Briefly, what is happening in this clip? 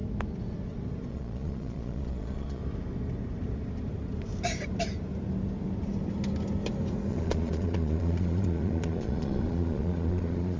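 Road noise inside a moving car at highway speed: a steady engine and tyre drone.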